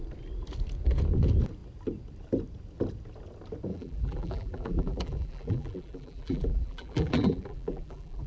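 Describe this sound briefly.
Water lapping against a plastic kayak hull under scattered clicks and knocks as a landing net and a freshly caught largemouth bass are handled on the kayak.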